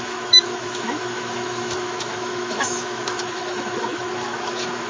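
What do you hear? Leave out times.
Induction cooktop running with a steady hum and whine of several steady tones under a stainless steel pot of water. Scattered light clicks and taps as a spoon and hands turn cabbage leaves in the pot.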